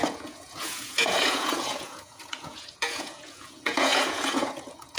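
Chicken with a green coriander-mint-chilli paste sizzling in oil as it is stirred in the pot, with scraping strokes every second or two. The masala is being fried until its raw smell cooks off.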